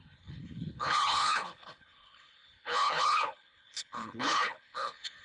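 Domestic geese honking: three loud honks about a second and a half apart, then a short call near the end.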